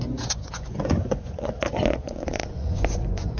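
Low cabin rumble of a 2010 Ford Fusion backing up slowly, with a sharp click right at the start and scattered light clicks and rustles.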